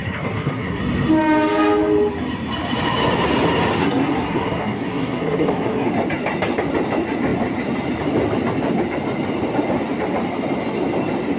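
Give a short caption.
Passenger train with a diesel locomotive passing through at speed.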